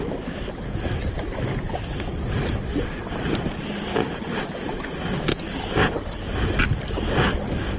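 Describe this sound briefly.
Kayak paddles splashing into river water in irregular strokes over the steady rush of the current, with wind buffeting the microphone.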